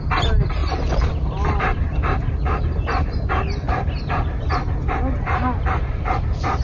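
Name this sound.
dog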